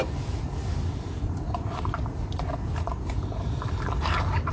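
Water in a pan on a camping stove coming up to the boil: small irregular ticks and pops that grow more frequent, over a steady low rumble.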